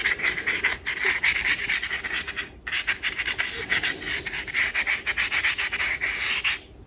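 Small paintbrush brushing paint onto cardboard in quick, repeated short strokes. There is a brief pause about halfway through, and the strokes stop shortly before the end.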